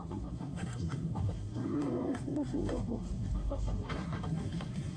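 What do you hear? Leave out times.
Backyard chickens clucking.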